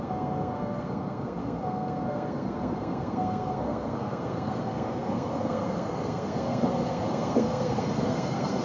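Toei 8800-series tram running past at low speed, a steady rumble of wheels on rail and traction equipment, with two sharp clacks near the end as it goes by.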